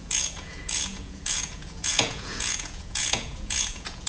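Hand ratchet clicking through repeated short strokes, about two a second, as a bolt is turned in at the front of the engine.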